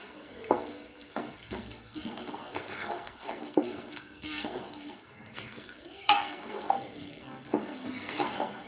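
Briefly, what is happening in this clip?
Metal spoon stirring yogurt-marinated chicken through masala in an aluminium pot: wet squelching and slopping, with irregular scrapes and knocks of the spoon against the pot.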